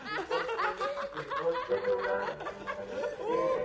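Several people laughing at once, short quick laughs overlapping.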